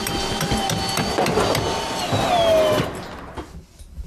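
Building-site work at a solid-timber wall: sharp knocks about three a second over a steady machine whine that sinks a little in pitch near its end. About three seconds in it gives way to a quiet room with a few faint clicks.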